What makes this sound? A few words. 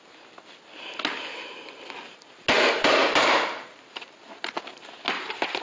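hand slap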